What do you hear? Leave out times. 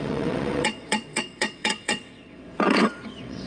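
Small hammer tapping a steel Allen key seated in a valve-plate bolt on a Copeland compressor: a few scattered metal clicks.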